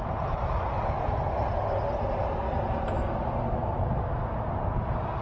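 A steady, loud mechanical drone with a low rumble beneath it.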